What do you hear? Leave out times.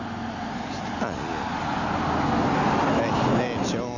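A car passing by on the road.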